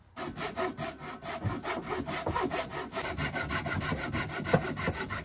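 Hand saw cutting through black plastic drain pipe with quick back-and-forth strokes, to size it to fit the sink drain. The sawing starts just under half a second in and stops near the end.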